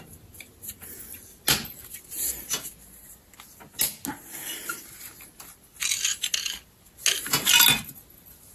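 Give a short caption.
Metal parts of a rusty Capewell hand plane being taken apart and handled: scattered clinks, taps and light scrapes, with a few sharper knocks.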